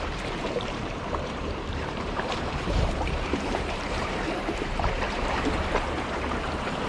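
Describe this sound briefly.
Wind and lapping water at the harbour's edge: a steady wash of noise.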